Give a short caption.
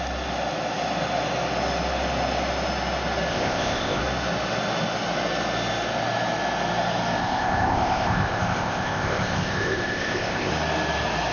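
Fendt 818 Vario tractor's six-cylinder diesel running steadily under load while pulling a seed drill through the field.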